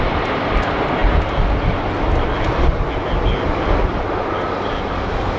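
Boeing 767 airliner on landing approach, passing low and close, its twin turbofan engines making a steady jet rush.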